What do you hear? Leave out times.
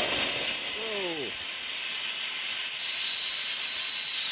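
High-pressure air-helium mix hissing out of a 20mm big-bore air rifle, with a steady high whistle that slowly falls in pitch as the hiss gradually fades.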